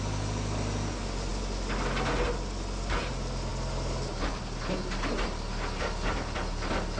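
Engine of a heavy farm machine running steadily, with frequent knocks and clanks.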